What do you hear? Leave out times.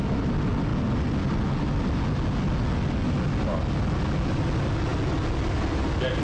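Steady rumble and low hum inside a light-rail metro car, with faint voices of other people in the background now and then.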